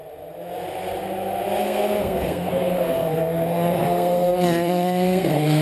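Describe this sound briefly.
Rally car engine heard out of sight on a special stage, revving hard under acceleration. The revs climb and drop back sharply several times as it shifts gear.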